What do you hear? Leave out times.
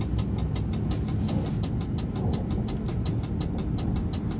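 Car engine and road noise heard from inside the cabin: the engine runs low and steady while the car waits in traffic.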